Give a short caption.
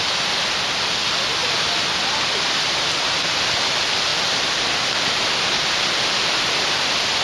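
Waterfall flowing full after days of rain, a steady, even rush of falling water.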